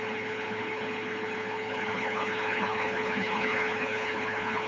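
Steady electrical background hum with hiss: one held tone over an even noise that does not change.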